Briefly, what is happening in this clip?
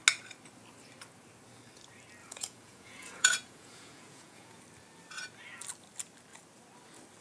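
Steel spoon and fork clinking and scraping on a ceramic plate of rice.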